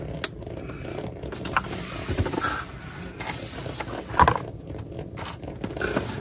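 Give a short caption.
Small clicks and rustles from handling small winter ice-fishing rods over the holes, over a low steady rumble.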